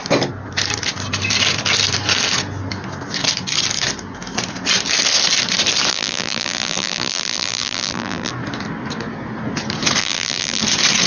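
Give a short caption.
Clear plastic bag of plug adapters crinkling as it is handled, in two spells.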